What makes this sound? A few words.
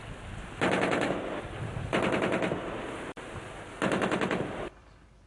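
gunfire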